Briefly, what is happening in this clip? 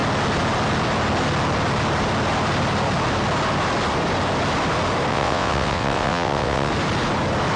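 Loud, steady wind noise buffeting an action camera's microphone while riding a bike at speed, with a faint steady hum underneath.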